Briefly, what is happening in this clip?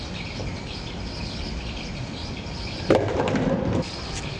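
Bowling alley sounds over a steady low rumble.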